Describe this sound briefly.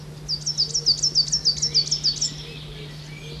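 Coal tit singing.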